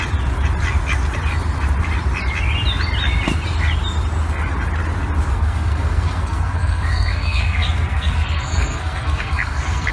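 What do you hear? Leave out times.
Canada geese calling.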